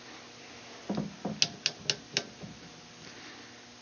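Rotary selector knobs of an Eico 1171 resistance decade box being turned, a few faint sharp clicks as the switches move through their detent positions near the middle, with soft handling sounds just before.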